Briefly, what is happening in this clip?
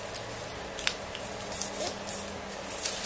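A sheet of paper being folded and creased by hand: faint, scattered rustles and small sharp clicks as the folds are pressed flat.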